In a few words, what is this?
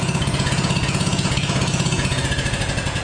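tractor engine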